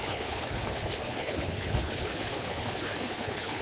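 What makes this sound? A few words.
ambient noise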